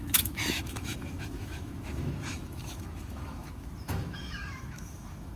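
A dog gives a short, high, falling whine about four seconds in, after a few sharp clicks about half a second in, over a steady low outdoor rumble.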